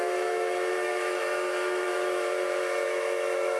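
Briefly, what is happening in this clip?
C56 steam locomotive venting steam with a steady hiss.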